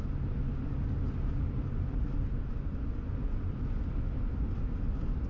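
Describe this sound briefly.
Steady low rumble of a Ram 3500 pickup truck driving at road speed, heard from inside the cab: tyre and engine noise.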